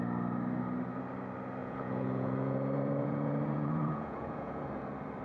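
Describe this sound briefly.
Yamaha MT-09 SP's inline three-cylinder engine running under way.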